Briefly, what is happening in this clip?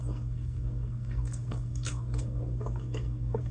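A person chewing a mouthful of food close to the microphone, with scattered small mouth clicks and smacks, over a steady low hum.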